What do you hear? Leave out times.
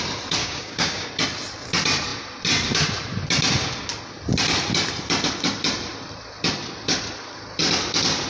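Fireworks display going off.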